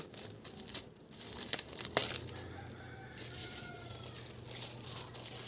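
Clear plastic wrapping crinkling and rustling as an album is handled and slid out of it, with a sharp snap about one and a half seconds in. Near the middle, a faint drawn-out squeak rises over the rustle.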